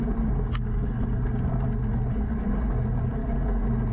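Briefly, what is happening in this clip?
Junior sprint car's engine heard from the cockpit, running steadily and unrevved while the car rolls around the track at about 15 mph.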